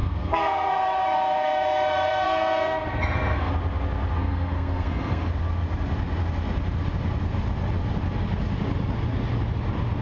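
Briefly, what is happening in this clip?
Diesel freight locomotive's air horn sounding the grade-crossing signal, long, long, short, long, over a low engine rumble as the train approaches.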